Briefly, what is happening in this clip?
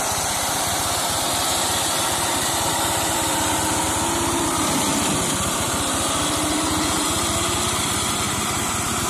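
Single-cylinder diesel engine of a two-wheel hand tractor, converted into a brush mower, running steadily under load while cutting through undergrowth.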